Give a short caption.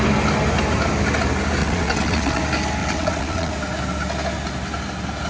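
DAF CF tipper lorry's diesel engine running as it creeps along spreading stone chippings onto fresh tar, with the hiss and patter of chippings pouring from its rear spreader. The engine fades steadily as the lorry moves away.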